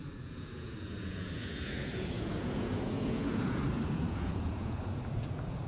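Twin-engine jet airliner flying low on landing approach: a steady jet roar that builds to its loudest about halfway through, then eases slightly.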